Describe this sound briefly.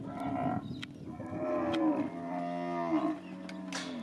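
A yard of Brahman-type heifers mooing.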